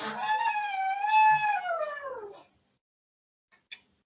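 A single long, high animal call of about two and a half seconds, holding its pitch and then falling away near the end.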